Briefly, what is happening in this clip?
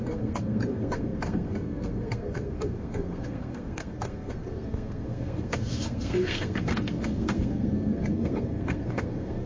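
A hamster drinking from a water bottle's metal sipper tube, its licks making a string of faint, quick ticks.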